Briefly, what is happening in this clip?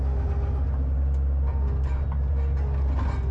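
A large engine runs steadily, most likely heavy digging or hauling equipment.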